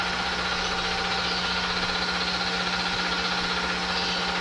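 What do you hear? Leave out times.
Super 8 film projector running: a steady motor-and-fan hum with a faint high whine over it.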